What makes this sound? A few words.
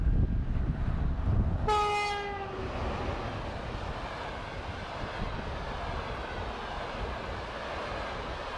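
passenger train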